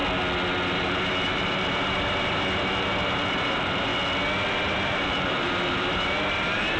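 An RC model plane's motor and propeller heard loud from a camera riding on the plane in flight, a whine that wavers a little in pitch, under heavy wind rush over the microphone.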